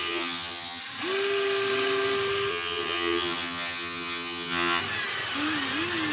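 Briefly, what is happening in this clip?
Electric motors of a Huina RC excavator whining as it works its boom, arm and swing.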